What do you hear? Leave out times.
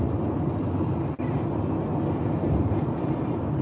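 Steady low rumble of road and engine noise inside a moving car's cabin as it cruises along an expressway.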